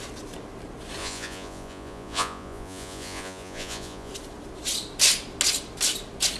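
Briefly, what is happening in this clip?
Deck of tarot cards shuffled by hand.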